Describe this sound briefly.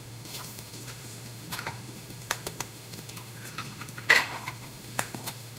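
Crumbled chorizo frying in oil in a pan.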